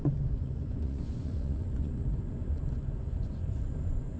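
Small vehicle driving slowly on a paved road, heard from inside the cabin: a steady low rumble of engine and tyres, with one light knock just after the start.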